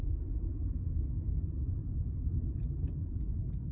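Steady low road rumble inside a moving car's cabin. About two-thirds of the way in, a regular ticking starts at about three clicks a second, from the turn-signal indicator.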